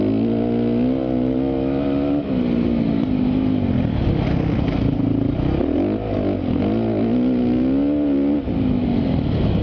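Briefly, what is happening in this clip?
Motocross dirt bike engine at race pace, heard close up from a camera mounted on the bike: the revs rise and fall constantly through gear changes, corners and jumps.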